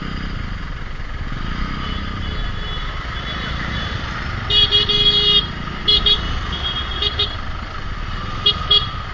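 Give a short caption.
Vehicle horns honking in slow, jammed traffic over a steady low rumble of engines.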